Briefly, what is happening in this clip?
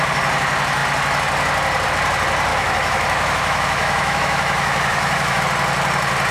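Harley-Davidson Milwaukee-Eight 107 V-twin engine of a 2018 Street Bob idling steadily.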